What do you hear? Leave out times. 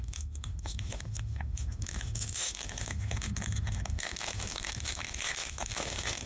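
Foil Pokémon card booster pack being torn open and crinkled by hand.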